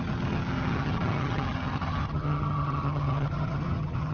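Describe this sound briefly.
On-board sound of a motorcycle engine repeatedly accelerating and easing off, its pitch climbing and falling several times, over steady wind and road noise.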